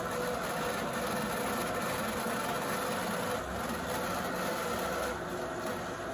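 Brother continuous rover, an electric wool-roving machine, running steadily: its motor, steel drafting rollers and chain drive turning as fibre is drawn through, giving an even mechanical hum with a few held tones.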